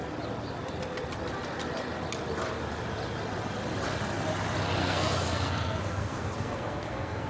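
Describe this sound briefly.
Street traffic: engines running steadily.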